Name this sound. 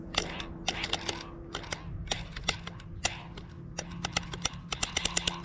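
camera rig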